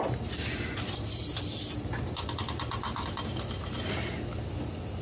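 Ratchet wrench clicking in a quick even run of about ten clicks, roughly halfway in, after a single sharp click near the start.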